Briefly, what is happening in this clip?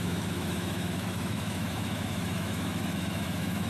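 Gatra rice combine harvester's engine and machinery running steadily as it harvests standing rice.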